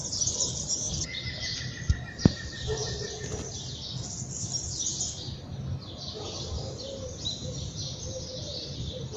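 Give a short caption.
A chorus of many small birds chirping and twittering at once.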